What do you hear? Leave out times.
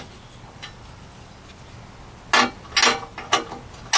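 Hand ratchet wrench clicking in short bursts as a nut is snugged onto a steel skid plate's mounting bolt, with a quiet pause between the first burst and the later ones.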